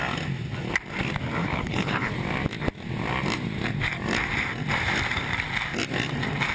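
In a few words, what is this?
motorcycle engine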